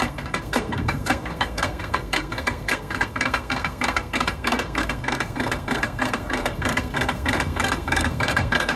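Two metal spatulas striking a flat steel griddle in a rapid, even rhythm of about five clangs a second as mutton keema is chopped and turned on it.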